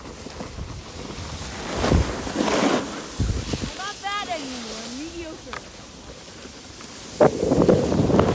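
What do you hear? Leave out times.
Skis sliding and scraping over packed snow.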